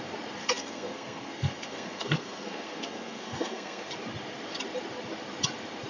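Wire pay-off spool and chain making machinery making sharp, irregular ticks and knocks, roughly one a second, over a steady hiss.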